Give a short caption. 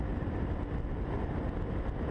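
Kawasaki Ninja 250R's parallel-twin engine running at a steady highway cruise, mixed with wind and road rush. The engine note holds steady.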